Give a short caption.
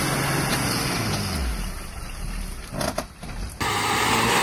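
Diesel engine of a Tata 10-wheeler truck hauling an excavator, revving and labouring under the load on a steep dirt climb, its pitch rising and falling. The sound changes abruptly several times where separate shots are joined.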